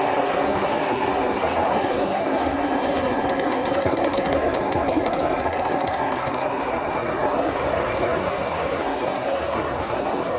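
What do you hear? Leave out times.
Radio-controlled model vehicle running.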